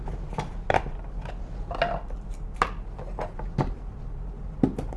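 Scattered light clicks and knocks, about eight over a few seconds, from a plastic food-storage container's lid and a small metal spoon being handled and set down on a kitchen countertop.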